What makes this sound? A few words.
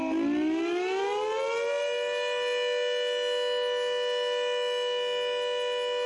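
siren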